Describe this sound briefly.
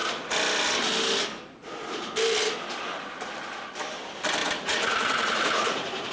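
Tesla P51 electromechanical telephone exchange at work.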